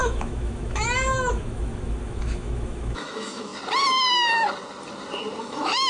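A cat meows, then a kitten gives two higher-pitched meows, the second the loudest.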